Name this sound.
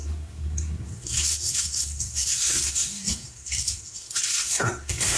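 plastic wrap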